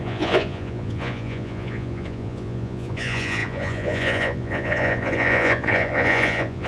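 Sucking a drink up through a straw from a fountain cup: an uneven slurping hiss with a thin whistling tone, starting about three seconds in and lasting about three seconds. A few soft clicks come before it.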